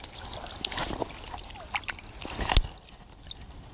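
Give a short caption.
Footsteps on dry fallen leaves and gravel, with scattered small rustles and clicks.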